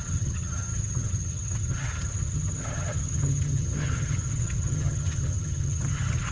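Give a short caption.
Steady high-pitched insect drone over a low, steady rumble.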